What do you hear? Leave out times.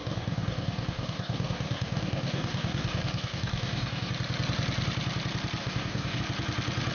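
1915 Harley-Davidson F-head V-twin engine running with an even stream of firing pulses, first under way with the rider aboard.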